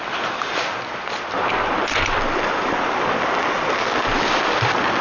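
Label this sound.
match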